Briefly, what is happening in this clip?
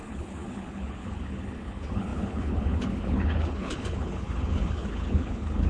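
Ride in an open auto-rickshaw: its small engine running under a heavy low rumble of wind buffeting the microphone, with road and traffic noise around.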